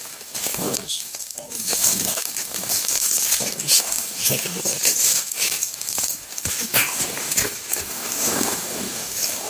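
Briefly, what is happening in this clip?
Dry brush and dead twigs rustling and crackling against the body and phone as a hiker pushes through dense undergrowth.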